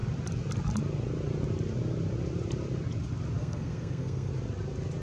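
Steady outdoor background rumble, heaviest in the low end, with a few faint clicks about half a second to half a second in.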